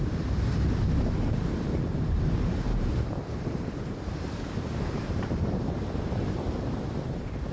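Steady wind buffeting the microphone over the wash of open-sea water alongside a sportfishing boat.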